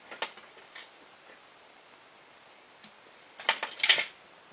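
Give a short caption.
Scattered short clicks and light scrapes from hands handling small fly-tying tools at the vise.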